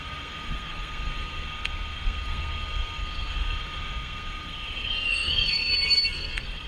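ÖBB Taurus electric locomotive rolling slowly past, with a low rumble and a steady whine. Between about four and a half and six and a half seconds in, high wheel squeals rise over it.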